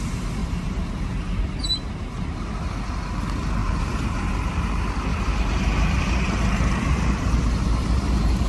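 Heavy diesel truck engines running low and steady as a low-loader carrying two bulldozers and a Shacman dump truck pass slowly; the sound grows louder about halfway through.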